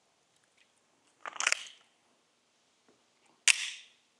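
Two sharp pops about two seconds apart, the second louder: a suppressed .22 LR pistol (SIG P322 with a Dead Air Mask HD suppressor) firing subsonic rounds, each report trailing off in a short echo.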